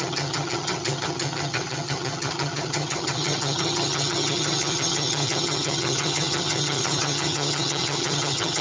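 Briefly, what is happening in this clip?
CNY portable embroidery machine stitching steadily: fast, even needle strokes over a constant motor hum. It is test-running after a repair, with no thread breaks.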